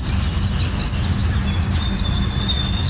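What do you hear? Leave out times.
Songbirds chirping and trilling.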